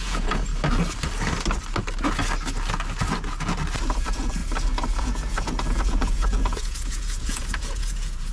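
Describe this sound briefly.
Plastic dashboard trim panels of a Fiat Ducato being refitted by hand: scattered clicks, knocks and rattles of hard plastic being pushed and clipped into place, with a steady low hum underneath.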